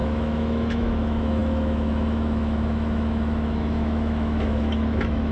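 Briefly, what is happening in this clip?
Tracked excavator's diesel engine and hydraulics running steadily, with a constant whine and a heavy rumble, plus scattered knocks and clicks.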